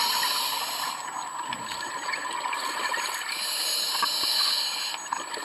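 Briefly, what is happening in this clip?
Scuba diver breathing through a regulator underwater.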